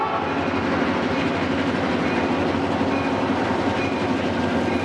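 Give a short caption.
Diesel locomotives of a freight train running and approaching.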